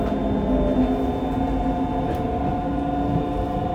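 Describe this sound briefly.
Yokohama Municipal Subway 3000A train running: a steady rumble of wheels on rail with several steady whining tones from its Mitsubishi GTO-VVVF traction inverter and motors, easing slightly in loudness.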